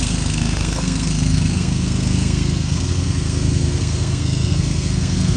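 A steady low engine hum, even and unchanging, with a single light knock near the end.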